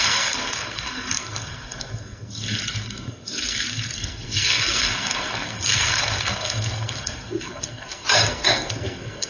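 Steel ladle spreading semolina dosa batter in circles on a hot pan: repeated hissing sweeps of the ladle scraping through sizzling batter. Two sharp clicks near the end.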